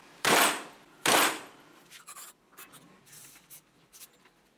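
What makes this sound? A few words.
hammer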